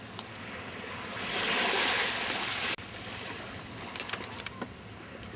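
Small waves lapping and washing onto a sandy shore of a calm bay, with a louder surge of wash that cuts off abruptly about two and a half seconds in.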